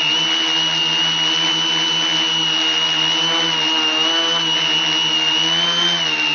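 Quadcopter's electric motors and propellers running in flight, heard up close from its onboard camera. A steady high whine sits over a lower hum, with the pitch dipping slightly near the start and again near the end.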